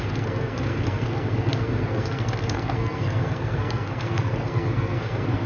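Thick banana batter poured from a bowl onto flour, with faint soft patter and scattered ticks in the first half, over a steady low hum that is the loudest sound throughout.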